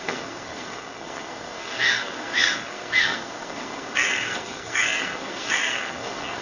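A crow calling faintly: three shorter caws about one and a half seconds in, then three harsher, rougher caws, evenly spaced. A small bird twitters faintly near the end.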